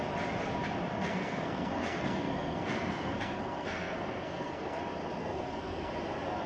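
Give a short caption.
Bolliger & Mabillard inverted coaster train rolling into the station on the overhead track: a steady rumble with a thin whine and irregular clicks and clunks.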